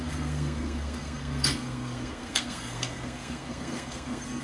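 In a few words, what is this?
furniture assembly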